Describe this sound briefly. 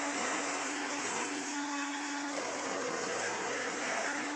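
Dodge four-wheel-drive pickup's engine held at high revs under full load while pulling a weight sled.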